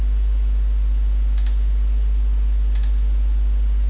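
Two soft computer mouse clicks, about a second and a half apart, over a steady low electrical hum.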